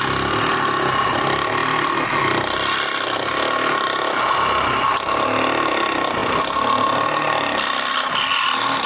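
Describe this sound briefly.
Hychika 20-volt cordless reciprocating saw cutting pallet wood and nails with a metal-cutting blade. Three short bursts of cutting come first.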